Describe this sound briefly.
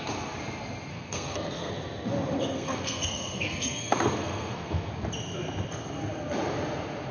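Badminton rally in a large echoing hall.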